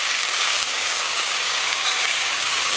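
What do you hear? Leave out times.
Chopped shallots, green chillies and tomatoes sizzling in oil in an iron kadai as a ladle stirs them, a steady frying hiss.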